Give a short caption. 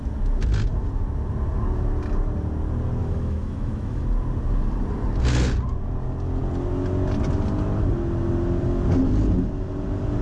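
BMW Alpina B7's twin-turbo V8 run hard around a racetrack: pitch climbs again and again through upshifts.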